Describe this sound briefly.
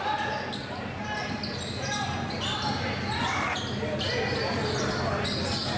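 A basketball bouncing on a hardwood gym floor with repeated sharp impacts as players dribble, amid voices and crowd chatter echoing in a large gym.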